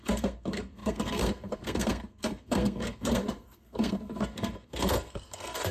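Instant Pot lid being seated and twisted round on the pot to lock it: a run of irregular scraping and clacking of the lid against the rim, stopping just before the end.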